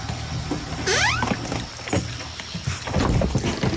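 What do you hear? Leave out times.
Raccoons feeding on a wooden deck.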